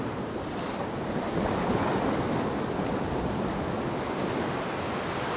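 Surf washing onto a sandy beach, a steady wash of noise that swells slightly about one and a half seconds in.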